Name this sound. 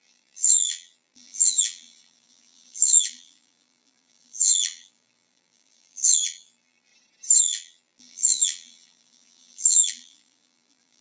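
flying squirrel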